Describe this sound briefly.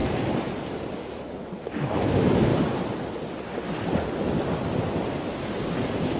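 Wind buffeting a microphone held low over the sea, with water sloshing and splashing around it.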